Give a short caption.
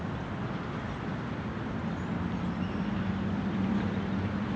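Loaded trash-train freight cars rolling steadily past on the rails, a continuous rumble with a low hum.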